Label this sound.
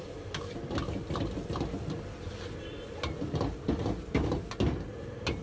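wok stir-frying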